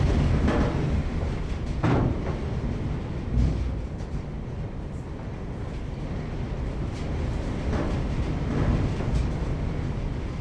Pampa Guanaco, Región de Magallanes y de la Antártica Chilena, Chile - storm log - abandoned short wave transmitter station
Abandoned short wave transmitter station, inside metal shelter, wind W 45km/h.
Aeropuerto Pampa Guanaco is a rural airport near Inútil Bay, serving Camerón in the Timaukel commune.